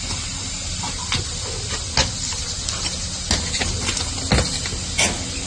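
A few sharp knocks and clicks, a second or so apart, as a rider mounts a standing horse from a wooden mounting block: tack, boots on the block and the horse shifting its weight.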